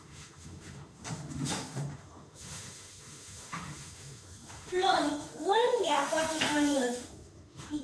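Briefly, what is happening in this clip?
A kitchen knife taps now and then on a wooden cutting board as onions are chopped.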